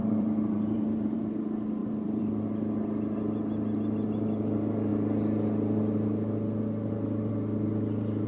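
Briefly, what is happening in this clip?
A steady, low droning hum with an even pitch.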